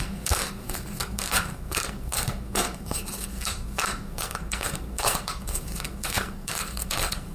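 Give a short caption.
A deck of oracle cards being shuffled by hand, overhand.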